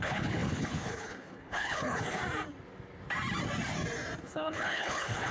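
Wind rushing over the camera microphone in surges about every three seconds as the swing sweeps back and forth, with a short high squeal of laughter about four and a half seconds in.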